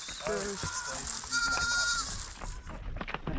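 A goat bleats in the middle: a drawn-out, wavering call. Brief voices come just before it, and a few sharp knocks follow near the end.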